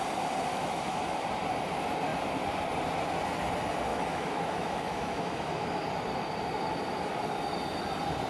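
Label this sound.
train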